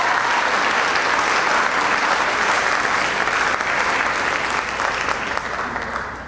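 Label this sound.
applause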